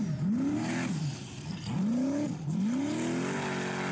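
Formula Offroad buggy engine revving in repeated sharp throttle bursts. The pitch swoops up and falls back about five times, and the last rise climbs longer and holds high near the end.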